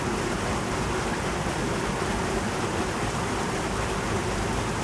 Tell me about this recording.
Moulin de Lugy - côte d'Opale, Roue hydraulique, Ambiance extérieure